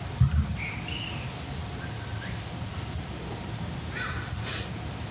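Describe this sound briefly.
Insects droning in a steady high-pitched whine.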